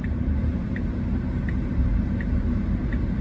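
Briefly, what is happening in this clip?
Tesla cabin at a standstill: a low steady rumble.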